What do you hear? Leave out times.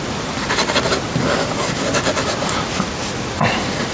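Steel nib of a just-refilled Parker fountain pen scratching across paper in several short test strokes, writing only faintly because the ink has not yet fully reached the nib.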